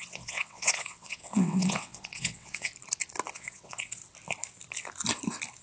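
Small dog crunching and chewing a dry, light dog treat: irregular sharp crunches and mouth clicks at close range. A short low hum is heard about one and a half seconds in.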